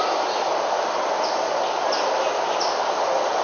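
Outdoor ambience: a steady hiss with a bird chirping a few short, high notes, spaced about half a second to a second apart.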